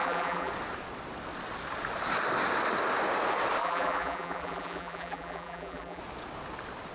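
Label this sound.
sea waves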